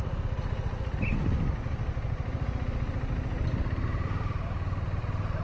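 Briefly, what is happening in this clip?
KTM Duke 390's single-cylinder engine running steadily at low revs as the bike rolls slowly in first gear.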